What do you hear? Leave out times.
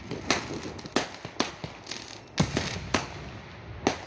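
Fireworks display.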